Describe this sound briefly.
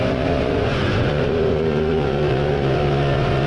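Dirt late model race car engine at racing speed, heard on board from under the car.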